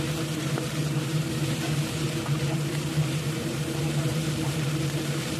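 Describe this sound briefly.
Flat rice noodles being stir-fried in a non-stick pan with chopsticks: a steady frying hiss over a constant motor hum, with a few faint clicks of the chopsticks against the pan.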